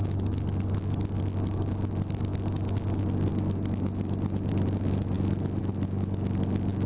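Hughes 269B light helicopter's four-cylinder Lycoming piston engine and rotor running steadily, heard from inside the cockpit as it hover-taxis low along a runway: a loud, even low drone with a fast fluttering beat over it.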